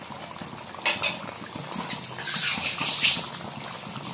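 Egg curry gravy simmering in a nonstick pan, bubbling softly, with a light knock about a second in and a louder spell of hissing and spluttering around the middle.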